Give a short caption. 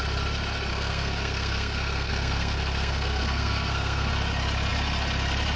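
Eicher tractor's diesel engine running steadily as the tractor pulls a rotavator through a flooded paddy field. The engine grows louder as the tractor comes closer.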